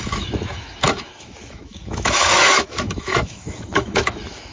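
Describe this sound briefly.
Concrete roof tiles being handled: a series of irregular scrapes with sharp clicks and knocks as tiles are pushed and slid against each other.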